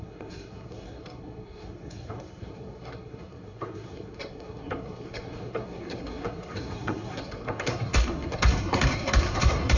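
Old diesel tractor engine being hand-cranked with its starting handle: the crank turns with repeated ratcheting clicks. About eight seconds in, the engine fires and starts running with a rapid, uneven low knock that grows louder.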